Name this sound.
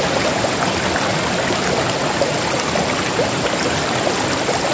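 stream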